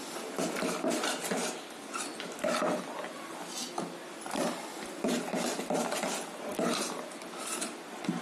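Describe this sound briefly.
A metal spoon stirring in a stainless steel pot of jaggery syrup and coconut pieces, clinking and scraping against the sides in many irregular knocks.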